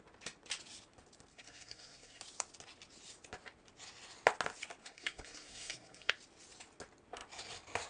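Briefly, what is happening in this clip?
Scored white cardstock being handled, folded along its score lines and creased: faint, scattered paper rustles with a few light taps and ticks.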